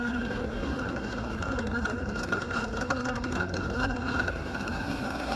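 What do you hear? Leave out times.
Drill press running with a steady motor hum as a twist drill bit bores holes through steel from a truck leaf spring.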